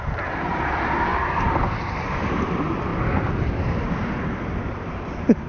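Wind buffeting the microphone over a steady rushing noise like road traffic from the nearby bridge, as a storm comes in. A brief rising squeak cuts through about five seconds in.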